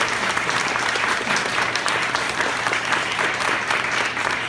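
Audience applauding steadily, with one person's claps close by.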